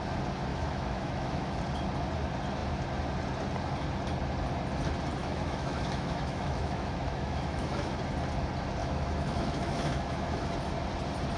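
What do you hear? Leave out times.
Cummins 6BT six-cylinder diesel of a Dennis Dart bus running at full throttle on kickdown, held in fourth gear of its Allison automatic, as a steady drone heard from inside the passenger saloon.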